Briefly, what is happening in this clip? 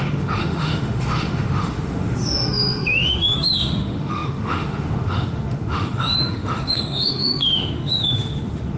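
Oriental magpie-robin singing: phrases of varied whistled notes, many sliding up or down in pitch, with short pauses between phrases.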